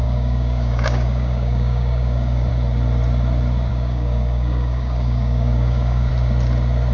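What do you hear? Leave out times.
Hyundai excavator's diesel engine running steadily while the machine works its skeleton bucket through branches.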